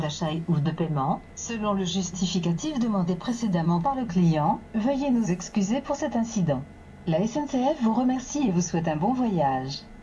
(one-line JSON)
{"title": "Maintenon, France - Train ticket machine", "date": "2016-07-28 19:40:00", "description": "Taking a train ticket to the automatic machine, after coming back from the platform to Chartres.", "latitude": "48.59", "longitude": "1.59", "altitude": "120", "timezone": "Europe/Paris"}